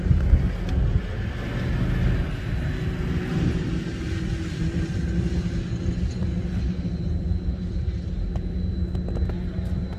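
Snowmobile engine running across a snowfield, its hiss swelling for a few seconds and easing off, over a steady low hum.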